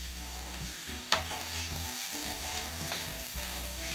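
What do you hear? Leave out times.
Onions sizzling as they sauté in a hot skillet, stirred with a wooden spoon. The spoon knocks sharply against the pan now and then.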